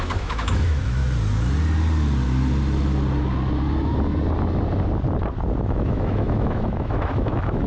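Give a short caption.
A vehicle engine running steadily while riding.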